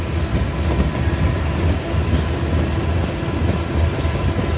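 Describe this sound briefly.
Freight cars of a long manifest train rolling past on an upgrade: a steady low rumble of steel wheels on rail.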